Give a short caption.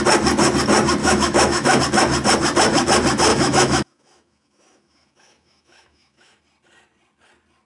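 Hand fret saw's thin blade cutting a curved line through plywood in quick back-and-forth strokes.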